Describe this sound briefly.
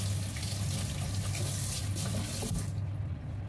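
Kitchen tap running into a stainless steel sink as spring onions are rinsed under it, over a steady low hum.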